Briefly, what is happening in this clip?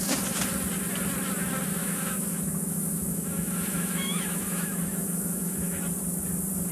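Flies buzzing steadily close to the microphone around fish carrion.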